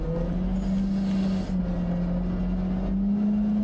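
Autocar garbage truck's engine revved up to drive the hydraulics of its Heil Freedom half pack packer during a packing cycle: a loud steady rumble with a droning hydraulic pump tone that steps up in pitch shortly after the start, dips briefly in the middle and rises again near the end.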